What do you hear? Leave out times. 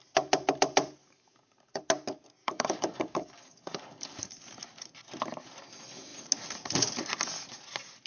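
Window sash and screen being worked by hand: a string of rattles, clicks and knocks.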